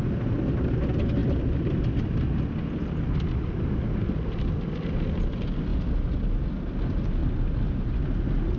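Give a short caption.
Tunnel car wash heard from inside the car's cabin: a steady, loud rumble of water spray and spinning cloth brushes washing over the body and windshield.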